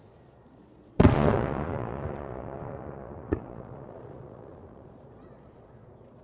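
A firework shell bursts with one loud bang about a second in, its boom rolling on and dying away slowly over several seconds. A smaller, sharp crack follows about two seconds later.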